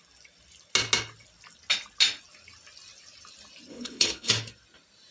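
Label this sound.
pot lid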